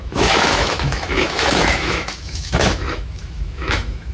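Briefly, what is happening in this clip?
Ruffles Flamin' Hot BBQ ridged potato chip being bitten and chewed: a string of irregular, faint crisp crunches.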